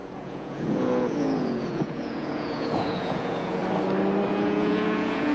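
Holden VL Commodore Group A racing car's V8 engine, held to low revs to conserve fuel. It grows louder about a second in as the car approaches, its note falls in pitch, then runs steadily, and dips again near the end as the car passes.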